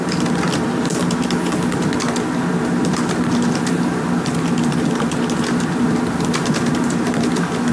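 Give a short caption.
Typing on a computer keyboard: quiet, quick, irregular key clicks over a faint steady hum.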